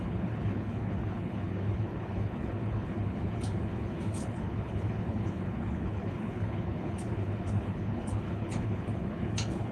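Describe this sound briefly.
A steady low hum runs throughout while oil heats in a non-stick pan on a gas burner, with scattered faint ticks and small pops.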